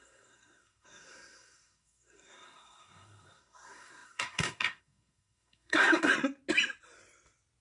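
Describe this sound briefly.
A woman wheezing during an asthma attack: faint wheezy breaths with a thin whistling tone.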